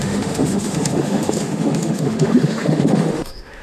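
Water sloshing and lapping against shoreline rock, with fine crackling ticks and a faint steady low hum underneath. It cuts off abruptly about three and a half seconds in.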